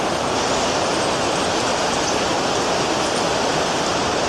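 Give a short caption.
Steady rushing of a stream.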